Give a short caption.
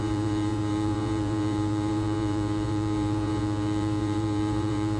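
Loud humming from a 2011 Goodman 2.5-ton package heat pump just after shutdown, with the outdoor fan coasting to a stop: a steady electrical hum with a strong low tone and a stack of higher overtones.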